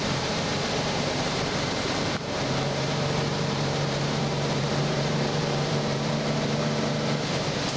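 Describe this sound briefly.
Interior of a GM Classic transit bus underway: the engine runs steadily under road noise and small rattles.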